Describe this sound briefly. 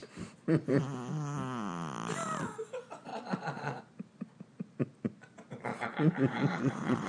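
A person laughing hard in several fits of rapid pulses over a small Shih Tzu's snoring.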